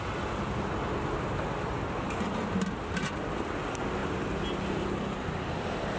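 Steady road-traffic noise, with a few sharp clinks of steel utensils and containers near the middle.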